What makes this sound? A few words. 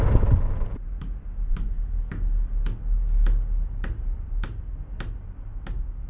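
rubber mallet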